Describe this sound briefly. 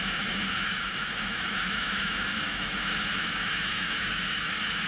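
Dirt bike engine running steadily while riding along a sandy track, heard from a camera mounted on the bike itself.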